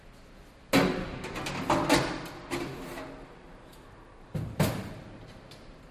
Main Post Office, Jindřišská
Sound of the automatic counting machine for coins being emptied by a clerc. Recorded at the Main Post Office in Jindřišská. Different coins, each with specific sound. The coins of 50 hellers dissapear next year
8 August